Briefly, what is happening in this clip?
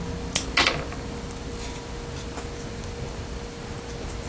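A few short, sharp clicks from small pliers working at the wire ends of a sewing machine motor's field coil.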